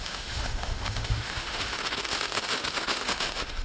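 Dry fishing groundbait poured in a stream from its bag into a collapsible bucket: a steady granular hiss of fine particles pattering onto the bucket and the growing pile, which stops near the end.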